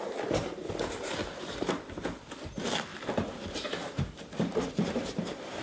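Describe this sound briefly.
Cardboard trading-card boxes being handled: a taped shipping case opened and shrink-wrapped hobby boxes lifted out and set down, with irregular rubbing and scraping of cardboard and plastic wrap and a few sharp knocks as boxes touch the table.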